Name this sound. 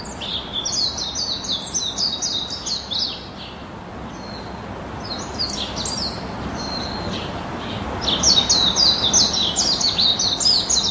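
bird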